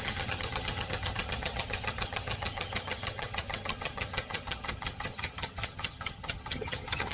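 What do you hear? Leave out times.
Tractor engine sound, a diesel running with a fast, steady chug throughout.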